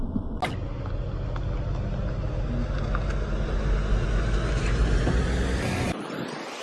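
A car rolling slowly on wet asphalt, its engine and tyres giving a steady low rumble, with one sharp click about half a second in. The rumble cuts off abruptly near the end.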